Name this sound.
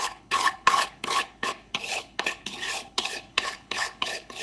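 spoon scraping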